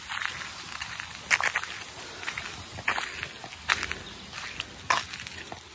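Footsteps on a gravel path: irregular, fairly quiet steps, roughly one a second.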